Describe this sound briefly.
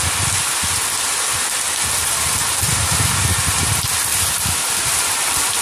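Heavy rain falling steadily, a dense even hiss, with irregular low rumbles coming and going.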